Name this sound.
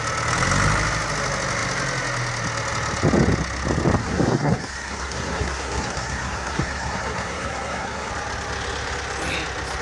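tractor engine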